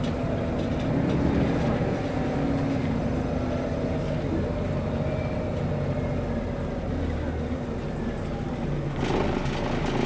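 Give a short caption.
Scania L94UB bus heard from inside the passenger cabin while driving: its engine running under the drive of a ZF automatic gearbox over steady tyre and road noise.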